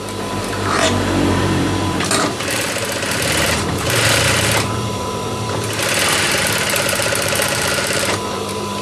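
Industrial sewing machine stitching a fabric seam in about four short runs, with a steady motor hum between them and a few sharp clicks.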